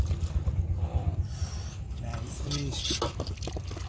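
Catfish being landed in an aluminium pot, knocking against the metal and splashing in shallow water, with a sharp knock about three seconds in. A steady low rumble runs underneath.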